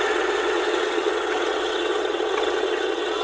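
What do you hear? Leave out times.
Borewell drilling rig running with a loud, steady mechanical noise.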